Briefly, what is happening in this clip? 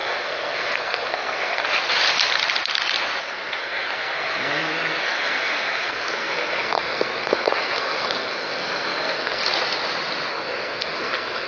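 Fast-flowing muddy river current running along the bank, a steady watery rush. A few brief clicks and knocks sound through it now and then.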